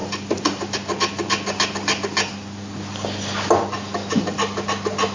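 Stanley 60 1/2 low-angle block plane working on the end grain of a wooden block: light scratching with scattered clicks, and a sharper knock about three and a half seconds in.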